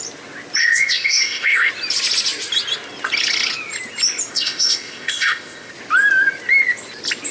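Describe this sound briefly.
Common blackbird singing: a steady run of whistled phrases, some rising in pitch, mixed with high twittering notes and only brief pauses.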